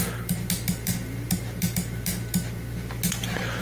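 Irregular light clicking from computer input at the desk, about three or four clicks a second, over a faint steady low hum.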